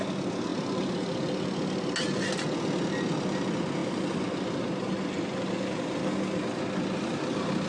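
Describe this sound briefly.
A steady motor hum throughout.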